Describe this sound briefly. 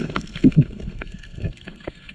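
Underwater sound picked up through a camera's waterproof housing while a diver moves over a reef: irregular sharp clicks and a few muffled low thumps over a faint water rush.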